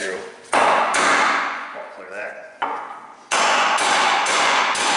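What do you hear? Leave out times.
Hammer blows on a steel driver set on a U-joint bearing cup in a driveshaft yoke, each with a metallic ring.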